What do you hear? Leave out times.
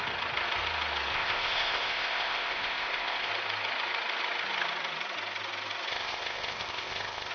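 Car engine idling steadily with a fine rapid clatter, heard close up in the engine bay.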